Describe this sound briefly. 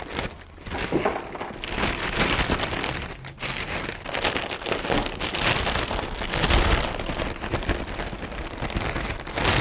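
Plastic packaging film crinkling and rustling in irregular surges as a wrapped car spoiler is handled and unwrapped, with a few sharp knocks and one low bump along the way.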